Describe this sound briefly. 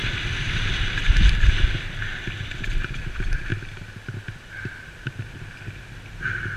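Downhill mountain bike riding fast over a rocky trail, heard from a helmet-mounted camera: a steady rush of wind and tyre noise with repeated low thumps and rattling as the bike hits rocks.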